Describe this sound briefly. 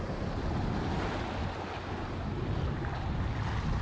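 Small waves washing and splashing against the boulders of a rock jetty, with wind buffeting the microphone in a low rumble.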